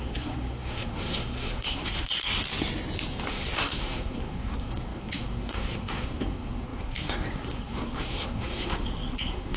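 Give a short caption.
Crisp papad and lettuce being eaten by hand: crunching and chewing with many sharp crackles.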